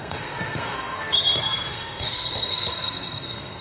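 Volleyball bouncing on the hard court floor as the server readies to serve: a few sharp, irregular thuds in an echoing hall. A faint, steady high tone runs from about a third of the way in to the end.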